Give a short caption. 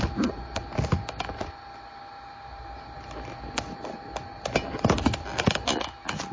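Knocks and scrapes close to the microphone as the phone is moved or bumped on the windowsill.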